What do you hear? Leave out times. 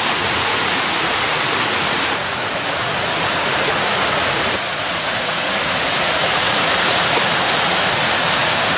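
Steady rushing of a forest stream, with a few faint clicks over it.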